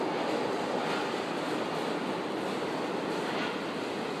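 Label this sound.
subway train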